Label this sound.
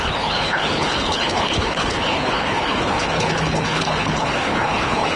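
seagull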